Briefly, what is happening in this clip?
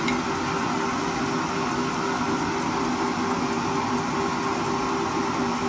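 Workshop machinery running steadily: a constant motor hum over a rushing noise.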